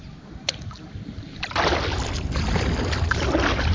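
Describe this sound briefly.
Kayak being paddled: paddle strokes and water dripping and splashing around the hull, with a few sharp knocks.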